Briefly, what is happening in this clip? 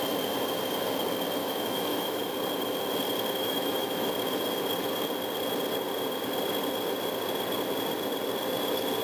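A Class 20 diesel locomotive's English Electric 8SVT engine working steadily at the head of a moving train, heard close by over the rumble of wheels on rail.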